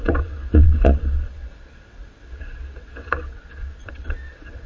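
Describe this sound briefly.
Handling noise on the camera as it is bumped and turned.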